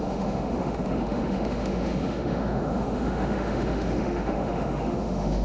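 Heat gun blowing steadily, melting and fusing a layer of encaustic wax.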